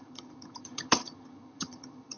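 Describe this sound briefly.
Typing on a computer keyboard.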